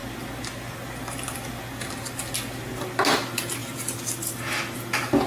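Small acrylic kit parts being handled: faint scratching and ticks as protective paper is picked off, then a sharp clack about three seconds in and another near the end as the pieces are set down on the table.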